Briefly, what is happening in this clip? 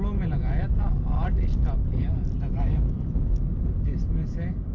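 Steady low road and engine rumble inside the cabin of a car cruising at highway speed.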